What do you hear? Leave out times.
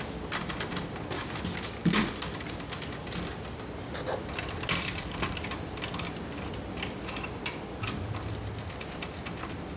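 LEGO Technic pieces and a 3D-printed plastic part being handled and pressed into place: irregular small plastic clicks and taps, with a few sharper, louder snaps.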